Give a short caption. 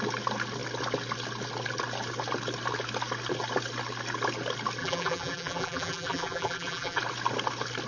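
Jenn-Air dishwasher late in its Quick Wash cycle: water splashing and trickling inside the tub over a steady low pump hum.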